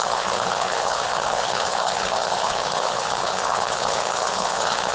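Lego Technic crane's small electric winch motor and plastic gears running, a thin, steady, high-pitched whine with a fine rapid ticking, as the hook cable is paid out or wound in.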